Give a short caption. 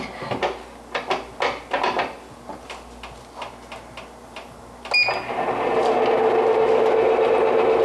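Clicks and light knocks as a spit loaded with a duck is fitted into the toothed wheels of a countertop rotisserie oven.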